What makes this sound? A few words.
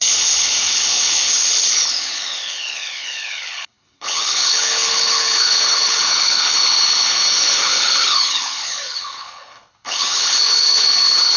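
power tool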